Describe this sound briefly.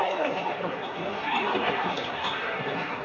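A basketball being dribbled and bouncing on a hardwood gym floor during play, with spectators talking throughout, echoing in a large gymnasium.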